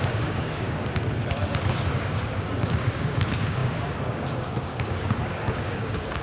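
Basketballs bouncing repeatedly on a hardwood court, several at once, with indistinct voices of players in the background.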